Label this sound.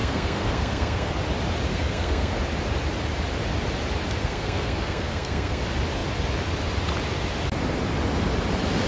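outdoor ambience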